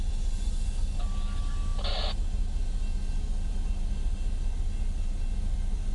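Diesel freight locomotives passing slowly close by, a steady low engine rumble throughout. Two short bright noises break in at the start and about two seconds later.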